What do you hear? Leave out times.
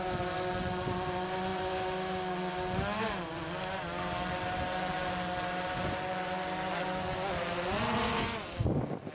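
DJI Phantom quadcopter's four propellers whining steadily as it hovers and climbs.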